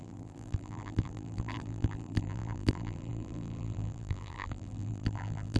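Steady low hum with scattered sharp clicks, about two a second at irregular intervals. These are the taps and clicks of writing digits by hand on a computer screen.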